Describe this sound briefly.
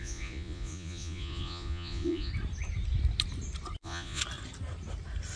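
A person chewing cooked wild mushrooms close to the microphone, with soft wet clicks from the mouth coming irregularly throughout.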